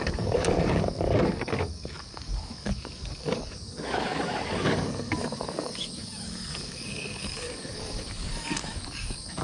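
A scale RC rock crawler clambering over rocks: its tyres and chassis scrape and knock on the stone, with sharp knocks about half a second and a second in. A faint steady high whine runs underneath.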